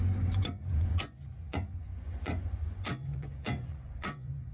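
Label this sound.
punch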